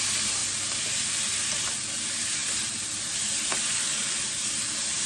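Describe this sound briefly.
Food sizzling in hot oil in a nonstick wok, with a wooden spatula scraping and tapping against the pan as stuffed tofu puffs and wood ear mushrooms are stir-fried.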